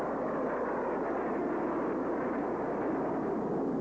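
Steady noise of a jet aircraft passing overhead, an even rushing roar with no change in level.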